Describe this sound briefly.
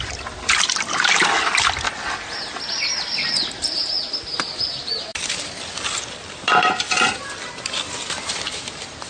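Water splashing and sloshing in a clay pot as a hand gropes for live snakehead fish.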